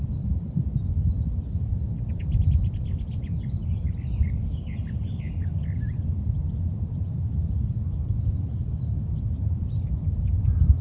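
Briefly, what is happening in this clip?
Wild birds chirping over a steady low rumble of wind on the microphone.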